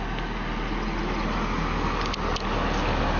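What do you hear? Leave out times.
Road traffic noise.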